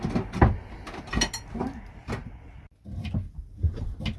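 Irregular knocks, bumps and rustling of someone moving about and climbing up onto an over-cab bunk bed, with five or six separate thumps.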